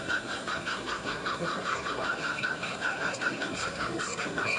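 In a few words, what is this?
model train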